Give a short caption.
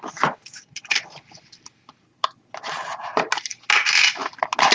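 Plastic wrapping crinkling and tearing as a small trading-card box is opened and its foil card packs are handled and taken out. The sound comes in irregular crackly bursts with sharp clicks.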